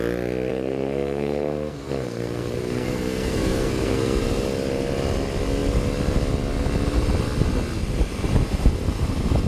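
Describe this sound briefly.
Motorcycle engines in city traffic.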